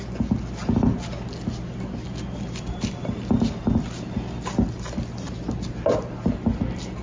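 Hands patting and pressing a raw ground beef meatloaf mixture into a loaf in a baking dish: irregular soft slaps and squishes, with one sharper pat a little after five and a half seconds in.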